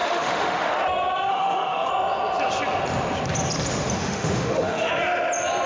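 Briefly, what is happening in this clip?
Futsal ball being kicked and bouncing on the indoor court in a run of sharp knocks, mixed with players' and spectators' shouts, all echoing in a large sports hall.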